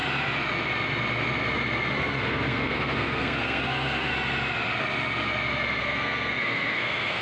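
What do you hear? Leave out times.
A long-handled paint roller tapping against the rim of a paint can in a run of light taps.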